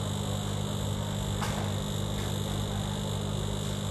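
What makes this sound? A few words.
electrical hum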